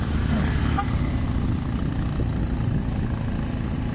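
Motorcycle being ridden at a steady speed, its engine running under a steady low rumble of wind and road noise.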